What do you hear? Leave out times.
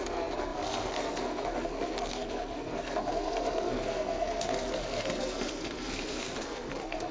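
Electric drive motor and gearbox of a 1/12-scale MN128 RC Jeep Rubicon whining steadily as the truck crawls over gravel and leaf litter, with light crackles from the tyres.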